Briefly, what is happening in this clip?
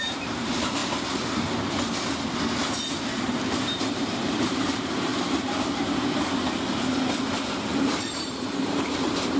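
A long freight train of hopper wagons rolling past: a steady rumble of wheels on rail, with scattered clicks over the rail joints and several brief high wheel squeals.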